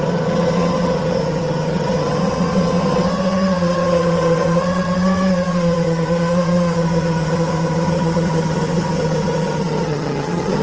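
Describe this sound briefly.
FPV freestyle quadcopter's motors and propellers, heard from its onboard camera, whining steadily with the pitch wavering as the throttle changes.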